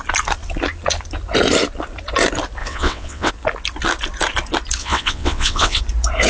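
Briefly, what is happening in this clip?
Close-up eating sounds of a person eating noodle soup: wet chewing clicks throughout, broken by several longer slurps of noodles and broth.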